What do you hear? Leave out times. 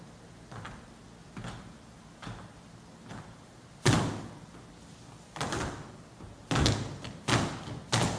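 Dancers' shoes stamping on a wooden stage, each stamp echoing briefly.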